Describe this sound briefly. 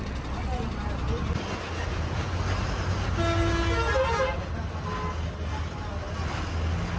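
Cabin noise inside a moving city bus: the engine running under a steady road roar.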